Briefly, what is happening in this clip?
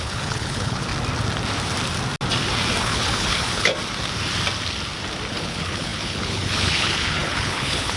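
Busy street noise: steady road traffic with people talking and a few sharp clanks.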